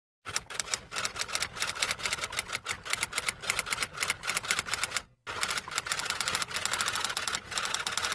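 Rapid run of sharp clicks, several a second and typing-like, in two stretches broken by a brief pause about five seconds in.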